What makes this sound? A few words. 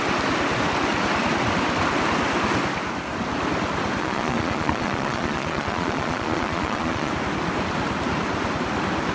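stream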